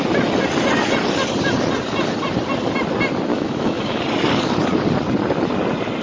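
Steady rush of wind on the microphone while riding a bicycle, with a run of short, high chirps in the first half.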